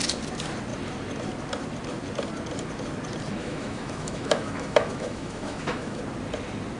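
Small screwdriver turning the screws of a plastic terminal block, giving scattered light clicks and ticks, with a sharper click at the start and two more about four and a half and five seconds in.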